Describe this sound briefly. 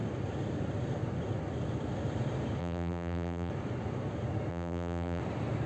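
Steady road and engine noise of a car driving along, heard from inside the cabin, with a constant low hum.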